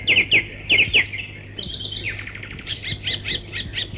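Birds chirping: quick, high downward-sweeping chirps, at first in close pairs, then from about halfway a steady run of about four chirps a second.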